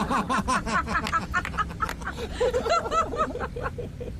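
People laughing in quick rhythmic bursts, dying away near the end.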